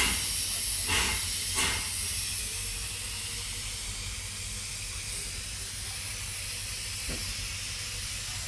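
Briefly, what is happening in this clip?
Steam locomotive hissing steam, with sharp puffs.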